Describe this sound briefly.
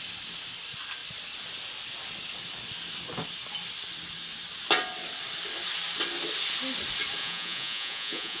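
Food sizzling steadily in hot oil in a wok over a wood fire.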